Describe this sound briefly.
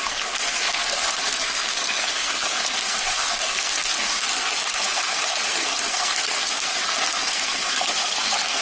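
Small tabletop cement waterfall fountain running: water trickles steadily from its step spouts and splashes into the pool of its basin.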